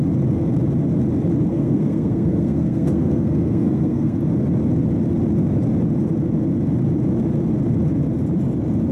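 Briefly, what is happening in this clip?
Boeing 737-800 in flight heard from inside the cabin over the wing: the steady, deep, even noise of its CFM56-7B jet engines and the air rushing past the fuselage.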